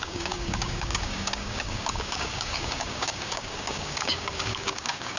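Wet mouth sounds of eating duck eggs: fast, irregular lip-smacking and chewing clicks, several a second.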